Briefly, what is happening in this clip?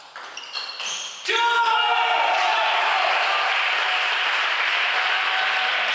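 Table tennis ball clicking off bats and table in a short rally.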